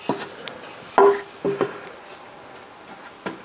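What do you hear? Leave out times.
Mostly near silence, broken by a few faint knocks and clicks of a wooden centre-finder jig being handled and adjusted.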